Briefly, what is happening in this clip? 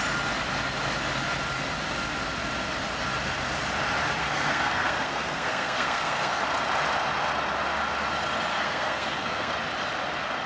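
Diesel locomotives, led by the ET23DM/SD23T4 rebuild CSXT 1726, passing slowly with their engines running as a steady low drone over the rumble of wheels on rail.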